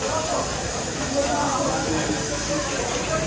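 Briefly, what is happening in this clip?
Indistinct background voices over a steady hiss.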